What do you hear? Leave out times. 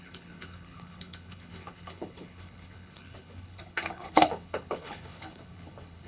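Irregular clicks, taps and knocks of plastic being handled as a chainsaw's fuel cap is taken off, two-stroke fuel mix is poured in from a jerrycan through a cut-bottle funnel, and the cap is put back, with a steady low hum underneath.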